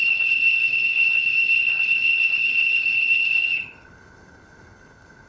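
TT-scale model Vectron DE locomotive's sound decoder sounding its horn through a small onboard speaker: one long, steady, high-pitched note of about three and a half seconds that sags a little as it cuts off. A faint steady hum lies underneath.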